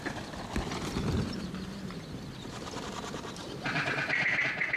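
Duck calling: a loud, rapid run of evenly pulsed chattering notes, about seven a second, starting about three and a half seconds in.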